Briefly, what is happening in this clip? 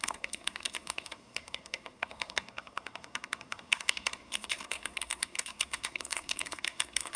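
Typing on a mechanical keyboard: a few scattered key clicks, one of them sharp and loud.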